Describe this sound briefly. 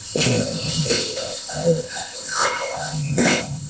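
Steel ladle scraping and clinking against a steel kadhai as onion and tomato masala is stirred, several sharp scrapes with a brief metallic ring, over a faint sizzle of the masala frying in oil.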